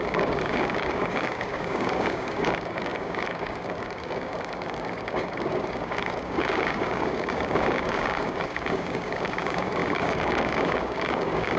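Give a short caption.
Vehicle driving at low speed over a rutted, stony dirt road, heard from inside the cabin: a steady rumble and rattle of tyres and suspension on the rough surface.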